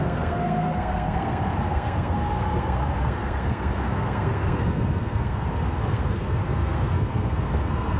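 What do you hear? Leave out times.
Onboard sound of a rental racing kart's engine running hard at racing speed.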